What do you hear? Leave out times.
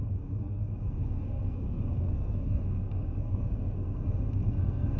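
Cabin noise of a community route bus on the move: steady low engine and road rumble.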